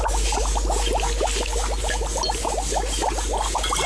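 Zinc electroplating bath fizzing: gas bubbles forming and popping in the solution as current flows through the part, heard as a steady crackle of tiny rising bubble pops, with a steady low hum underneath.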